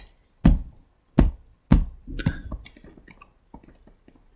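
Stylus tapping on a tablet screen: four sharp taps about two-thirds of a second apart as pen strokes are put down, then faint scratchy ticks of handwriting that fade out.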